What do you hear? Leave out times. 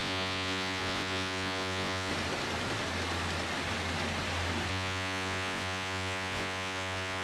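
Model railway in operation: a steady rushing hiss from the running trains.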